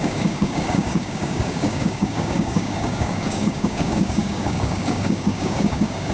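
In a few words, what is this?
passenger train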